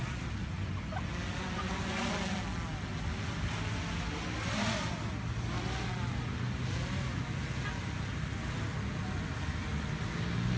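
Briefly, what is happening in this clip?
DJI Inspire 1 quadcopter's four rotors whining in flight, their pitch shifting as it manoeuvres overhead.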